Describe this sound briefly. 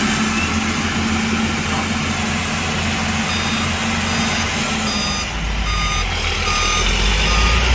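Heavy diesel earthmoving machinery running steadily.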